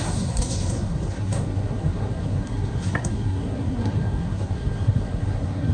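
Chunks of radish dropped into a saucepan of water with carrots, making small splashes and drips over a steady low hum.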